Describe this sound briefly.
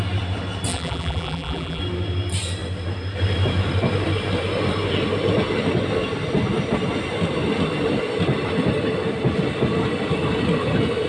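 WDP4D diesel locomotive's EMD two-stroke engine running as it passes.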